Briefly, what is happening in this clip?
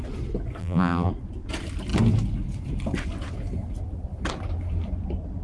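Footsteps on a debris-strewn floor: irregular crunches and clicks of grit, plaster and broken wood underfoot, faint and uneven.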